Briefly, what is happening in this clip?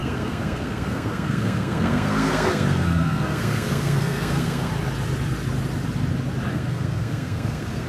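Street traffic.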